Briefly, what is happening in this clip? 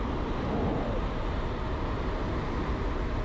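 Steady wind noise buffeting the microphone of a handlebar-mounted camera on a bicycle riding fast along an asphalt road.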